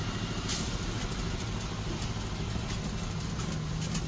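Motor vehicle engine running steadily while driving, with a few sharp clicks or rattles, a cluster of them near the end.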